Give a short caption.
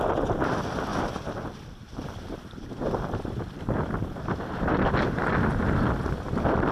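Wind buffeting the microphone in gusts, rising and falling.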